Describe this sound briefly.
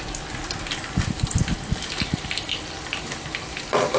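Kitchen work at a sink: water being handled in a plastic bowl, with scattered clinks and knocks of the bowl and utensils.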